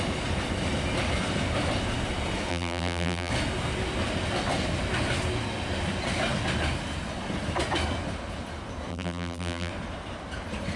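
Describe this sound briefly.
Container freight train's wagons rolling past steadily, wheels clicking over the rail joints with a faint squeal from the wheels.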